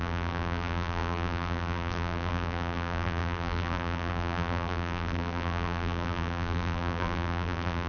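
Steady rain falling on a barn roof: an even, unbroken hiss.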